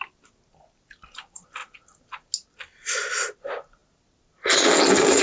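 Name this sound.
noodle slurping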